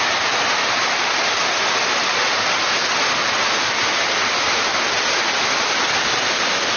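Heavy rain and floodwater rushing down a street, one steady, even rushing noise.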